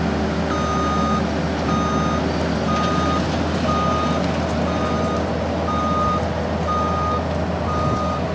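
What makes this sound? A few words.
skid steer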